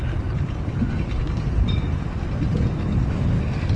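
Mafia Bomma 29-inch single-speed bike ridden slowly, about 10 km/h, over concrete block paving: a steady, low rolling noise from the tyres and bike.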